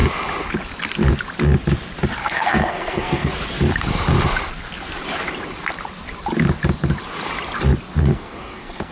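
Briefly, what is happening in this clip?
A wooden boat paddle pushing and sloshing through a floating salvinia mat to clear open water.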